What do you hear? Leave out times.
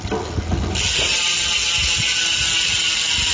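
Hope Pro 4 Boost rear hub freewheeling: the freehub's four pawls clicking over its 44-point ratchet ring in a loud, rapid buzz.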